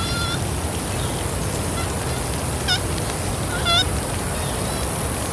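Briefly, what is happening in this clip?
Poultry calling.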